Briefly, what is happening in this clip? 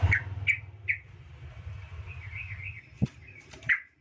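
Bulbul (trucukan) giving short bright chirps, about ten spread across the stretch, some in quick pairs.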